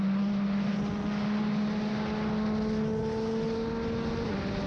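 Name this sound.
motorcycle engine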